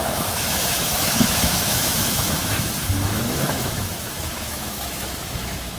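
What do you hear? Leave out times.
Water splashing and rushing around a 2013 Jeep Wrangler as it drives through a shallow river and out onto the bank.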